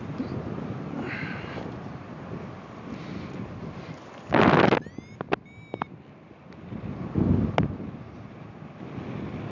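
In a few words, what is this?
wind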